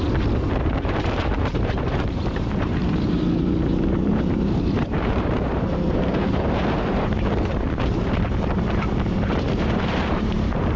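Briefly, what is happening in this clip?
Yamaha Ténéré 700's parallel-twin engine running steadily under way, with wind buffeting the microphone.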